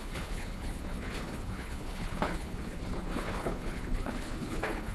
Fugang Station, Taoyuan County - soundwalk
After taking the elevator from the platform, And then out of the station, Sony PCM D50+ Soundman OKM II